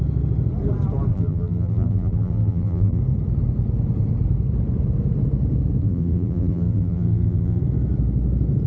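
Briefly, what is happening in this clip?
Motorcycle engine running at low road speed, heard as a steady low rumble mixed with wind noise on a bike-mounted camera.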